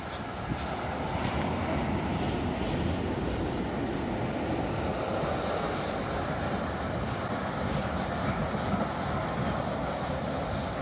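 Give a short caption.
A freight train of empty flat wagons rumbling past close by.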